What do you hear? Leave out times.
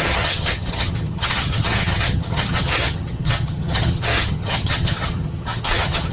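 5x5 twisty puzzle cube being turned rapidly by hand: its plastic layers click and clack faintly in quick, irregular runs, with brief pauses between bursts of turns.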